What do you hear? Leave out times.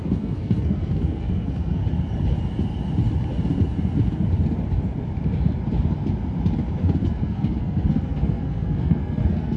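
Class 701 Aventra electric multiple unit rolling slowly past along a platform: a steady rumble of wheels on rail with light clicking, and a faint high squeal that comes and goes several times.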